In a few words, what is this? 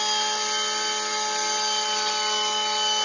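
trim router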